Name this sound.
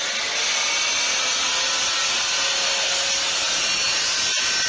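miter saw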